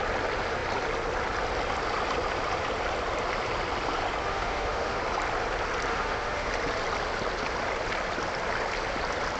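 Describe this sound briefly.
Shallow rocky stream running and splashing over boulders: a steady rush of water.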